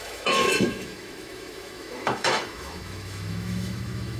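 A stainless steel lid clanks down onto a cast iron skillet and rings briefly, followed a couple of seconds later by two quick knocks. About three seconds in, a low steady hum starts.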